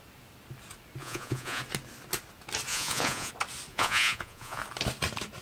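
Comic book pages being turned and handled: a run of quick paper rustles and swishes starting about a second in and dying away near the end.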